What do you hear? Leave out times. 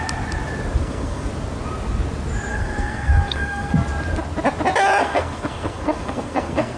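Water from a garden hose running and splashing over hands and into a metal wheel rim as something is washed under it.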